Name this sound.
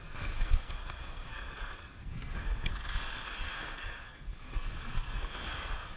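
skis on snow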